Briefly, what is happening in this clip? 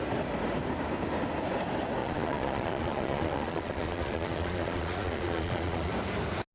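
Freight train of tank cars rolling past, with a steady rush of wheels on rail and car clatter.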